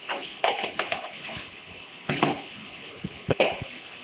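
A metal spatula scraping and knocking against a metal kadai while vegetables are stir-fried, in several irregular strokes.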